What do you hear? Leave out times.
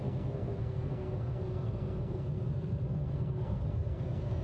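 Automatic car wash machinery running, a loud, steady low rumble heard from inside the car's cabin.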